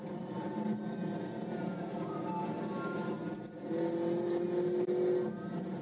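Engine and tyre/road noise of a police cruiser in pursuit at high speed, heard through its in-car camera: a steady dense drone. About three and a half seconds in, a louder steady engine note rises over it for under two seconds.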